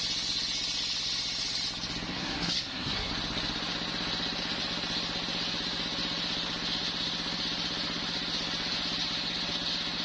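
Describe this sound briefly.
Stationary single-cylinder diesel engine running steadily, driving a circular saw blade that rips a coconut-wood plank.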